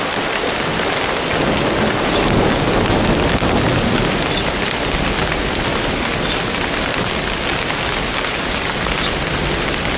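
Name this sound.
rain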